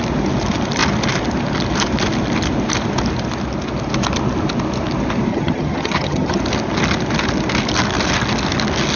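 Thin plastic bag crinkling as it is held and lifted, with small live fish flipping inside it: scattered sharp ticks, then a louder rustle about nine seconds in.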